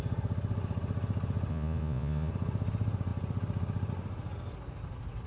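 A small engine running steadily close by, with a fast, even putter. It grows quieter about four seconds in as the ride-on vehicle slows down.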